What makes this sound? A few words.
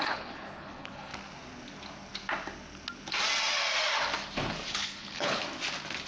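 cordless drill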